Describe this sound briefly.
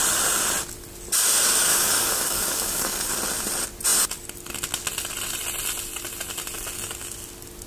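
Hot soldering iron tip sizzling against a water-soaked sponge, the water flashing to steam as the switched-off iron is cooled.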